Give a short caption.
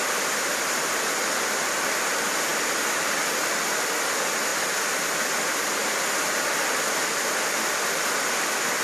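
Heavy rain pouring down steadily on garden plants, a dense even hiss.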